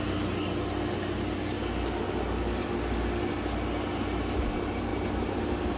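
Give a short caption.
Steady electric hum of running aquarium equipment, a filter and air pump motor, with a few faint clicks.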